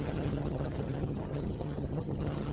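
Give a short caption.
Wind rushing over a GoPro microphone, with the steady rumble and rattle of a mountain bike rolling over a dirt trail.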